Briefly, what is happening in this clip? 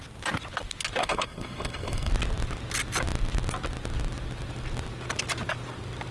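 Hand tools and metal parts clinking and scraping in a car engine bay: scattered sharp clicks and knocks.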